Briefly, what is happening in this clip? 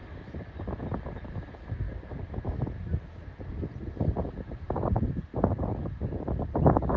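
A Union Pacific local freight train's tank cars rolling slowly along the track.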